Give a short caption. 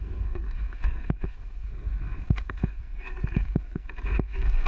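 Snowboard sliding and scraping over rough snow, with a steady low wind rumble on the helmet-mounted action camera's microphone.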